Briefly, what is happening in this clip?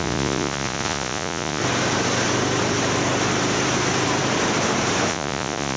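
Vehicle engine running under heavy wind rush on the microphone while riding.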